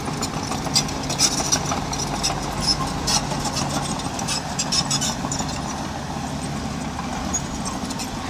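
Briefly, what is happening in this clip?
Small bulldozer's diesel engine running steadily at a low, even pitch while it works stone.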